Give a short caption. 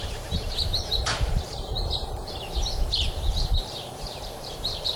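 Small birds chirping rapidly and continuously, over a low rumble that comes and goes.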